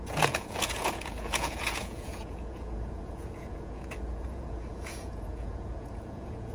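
Close-up crunching and crackling of crunchy food being chewed, a dense run of crunches for about two seconds starting about half a second in, then a few faint single clicks. A low steady hum runs underneath.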